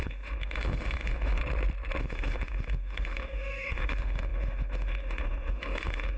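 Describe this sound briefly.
Mountain bike descending a rough dirt and gravel trail at speed: wind rumbling on the action camera's microphone, with tyres crunching over the dirt and repeated rattles and knocks as the bike and camera mount jolt over bumps.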